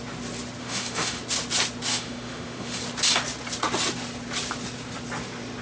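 Soft, scattered scrapes and ticks of a small hand tool working the design into damp tooling leather, and of the leather being slid and turned on a stone slab, over a steady low electrical hum.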